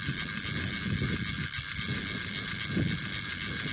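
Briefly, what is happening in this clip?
Fishing reel being wound steadily, its gears giving a continuous high whirr with a fast, even pulse, as a hooked fish is reeled in.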